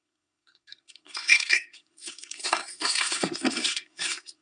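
Jewelry clinking and clattering as a tangled pile of metal bangles, beaded necklaces and silver-tone pieces is rummaged through by hand, starting about a second in as a run of quick clicks and jingles.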